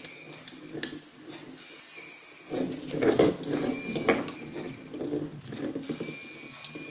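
A small battery-powered cat-toy ball rolling on a tile floor, its motor whirring in spurts and its shell ticking and clicking against the tiles.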